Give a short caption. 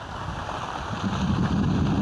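Wind rushing over the microphone and skis sliding on groomed snow during a downhill run, a steady noise that swells and fades several times.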